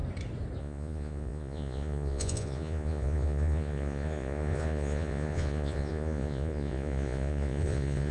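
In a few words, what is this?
outdoor ambience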